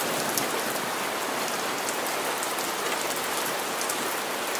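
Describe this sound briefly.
Gentle rain falling steadily, an even hiss with occasional sharper drop ticks.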